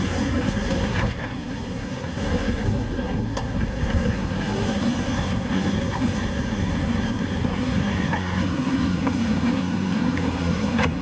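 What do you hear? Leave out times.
Caterpillar 320D hydraulic excavator's six-cylinder diesel engine running steadily under digging load, with a constant whine over the engine drone. A few sharp knocks come from the bucket working the soil.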